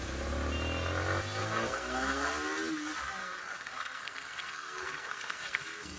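Motorcycle engine accelerating, its pitch climbing for about three seconds, then running more quietly, with a brief dropout near the end.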